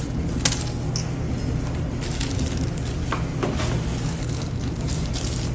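Crinkling and rustling of a thin protective wrap being peeled off a plastic security camera by hand, with a sharp click about half a second in, over a steady low hum.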